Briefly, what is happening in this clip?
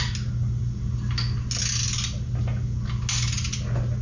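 Craftsman click-type torque wrench ratcheting and clicking over and over as the small-block Chevy's main cap bolts are run down and torqued to 30 lb-ft, the first of three torque passes. A steady low hum runs underneath.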